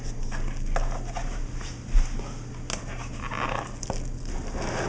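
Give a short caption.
Thick peanut butter loaf batter scraped out of a bowl into a metal loaf pan with a utensil: irregular soft scrapes and light clicks.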